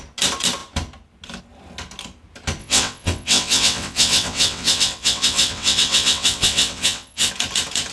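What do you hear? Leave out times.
Princess 300 portable manual typewriter. A few scattered clicks come as the paper is fed in.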